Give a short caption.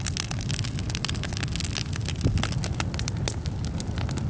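Wood campfire burning: dense crackling and popping of burning sticks over a low steady rumble.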